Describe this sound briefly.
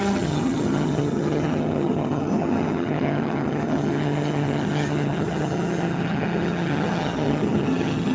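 Two-stroke 125 cc underbone racing motorcycle engine running at high revs.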